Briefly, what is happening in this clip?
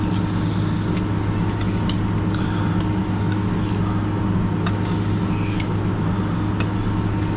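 Kitchen knife blade sharpened on a whetstone.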